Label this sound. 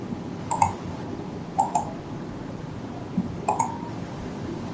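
computer mouse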